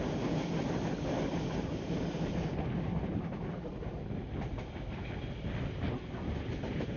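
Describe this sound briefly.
Passenger train running at speed, heard from beside the carriage: a steady rumble and rush of wheels on rail, with the clickety-clack of the wheels passing over rail joints.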